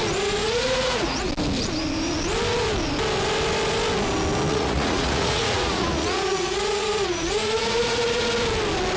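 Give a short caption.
FPV racing quadcopter's brushless motors and propellers whining, heard from its onboard camera, the pitch rising and falling constantly with the throttle through turns.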